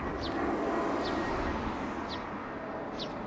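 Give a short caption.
Jet noise from an Airbus A330-300's twin Pratt & Whitney PW4000-series engines at climb thrust as the airliner climbs away after takeoff.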